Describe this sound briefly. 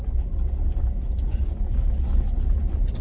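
Inside the cabin of a vehicle driving on a dirt road: a steady low road and engine rumble, with frequent irregular small clicks and rattles.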